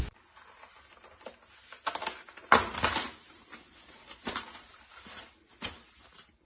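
A cat pawing and clawing at a hanging roll of toilet paper, making irregular papery scratches and rustles. The loudest comes about three seconds in.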